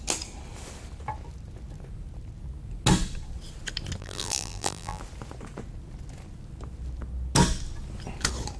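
Spring-loaded desoldering pump (solder sucker) firing, sucking molten solder out of through-holes on a circuit board: two sharp snaps about four and a half seconds apart, with lighter plastic clicks around them.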